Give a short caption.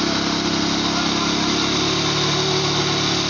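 A machine's engine running steadily.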